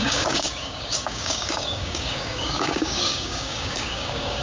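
A live fish flapping and slapping against the cast net and the dirt as it is worked free by hand. The slaps are irregular, with the loudest about three seconds in.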